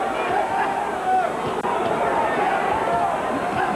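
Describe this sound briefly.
Arena crowd at a boxing match cheering and shouting, many voices at once in a steady din.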